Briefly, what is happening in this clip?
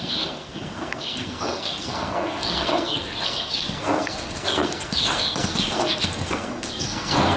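Hoofbeats of a Cleveland Bay/Thoroughbred cross gelding moving under saddle on the sand footing of an indoor arena, a steady rhythmic clip-clop, with short high chirps repeating over it.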